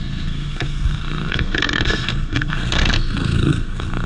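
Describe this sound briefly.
Cat purring steadily while being stroked.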